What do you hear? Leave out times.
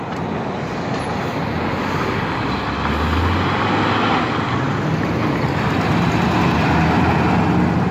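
Road traffic passing close by: a car and a pickup truck driving past.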